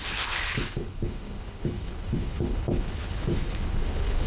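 Marker pen writing on a whiteboard: a series of light taps and short scrapes, about three a second, growing louder.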